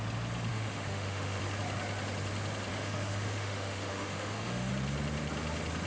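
A vehicle engine running slowly at low revs, speeding up a little about four and a half seconds in.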